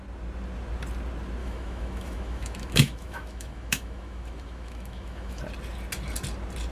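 Plastic Transformers action figure being handled and twisted during its transformation, with scattered clicks of its parts and a sharp click about two and a half seconds in and another about a second later, over a steady low hum.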